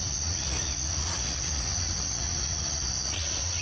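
Steady high-pitched buzzing of an insect chorus over a low rumble, with a single click about three seconds in.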